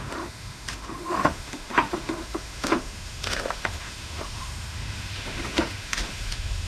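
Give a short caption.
Metal barbecue tongs clicking and clacking against the grill grate and the shells of halved mud crabs as they are laid on the hot grill, over a steady sizzling hiss and a low hum.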